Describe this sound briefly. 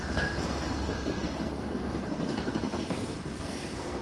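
BNSF freight train passing.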